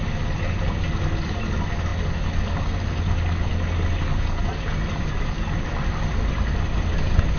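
Steady rushing background noise with a low rumble underneath; no duck calls or other distinct sounds stand out.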